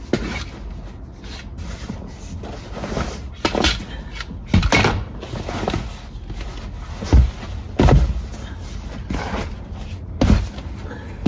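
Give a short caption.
Handling and unfolding a collapsible fabric dog bath: its stiff panels rustle and crease as they are pushed out, with irregular knocks and thunks.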